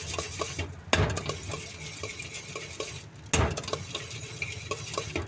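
Bhel puri mixture being tossed by hand in a stainless steel bowl: a steady rustle with many small taps against the metal. Three louder knocks come about half a second in, about halfway through, and near the end.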